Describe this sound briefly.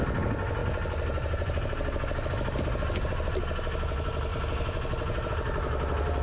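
Fishing boat's engine running steadily at low revs, a constant low drone with a pitched hum.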